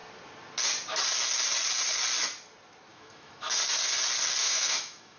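Wire-feed welder arc sizzling in two short bursts, about a second and a half and then just over a second, tack-welding a bolt onto a steel part.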